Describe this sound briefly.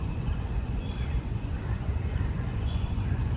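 Outdoor ambience: a low steady rumble under a steady high insect drone.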